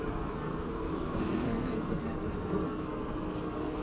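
Steady engine and road noise of a Hero two-wheeler being ridden along a road, with wind rushing over the microphone.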